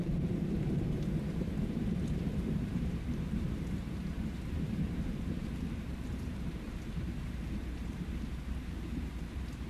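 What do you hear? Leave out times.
Thunder rumbling over steady rain.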